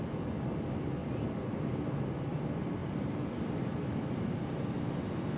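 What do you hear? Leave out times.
Jet airliner in flight heard from inside the cabin beside the wing: a steady, dense rumble of engines and airflow during the climb.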